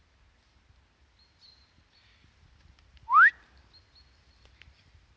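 A person whistling once: a short, loud note rising in pitch a little after the middle. Faint, high bird chirps come and go around it.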